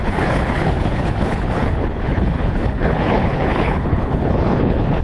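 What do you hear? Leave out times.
Wind buffeting a GoPro's microphone while skiing downhill, mixed with the steady hiss and scrape of skis running over firm, groomed snow.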